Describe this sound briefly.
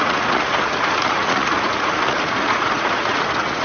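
Steady rainfall: an even hiss with scattered ticks of single drops.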